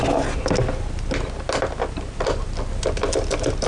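Irregular light clicks and taps of a plastic appliance case being handled while its screws are taken out.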